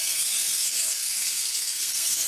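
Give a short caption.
Electric angle grinder running with a polishing pad pressed against the edge of a granite slab, a high-pitched grinding hiss and whine from pad on stone.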